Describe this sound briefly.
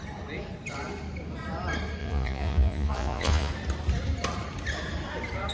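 Badminton rackets striking a shuttlecock during a doubles rally, a scatter of sharp smacks that echo in a large indoor hall, over the steady hum of the hall and people's voices.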